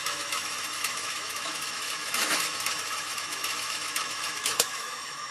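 Bench drill press running, its bit working into a clamped piece of steel angle iron: a steady motor whine with scattered sharp clicks and ticks. The motor dies away near the end.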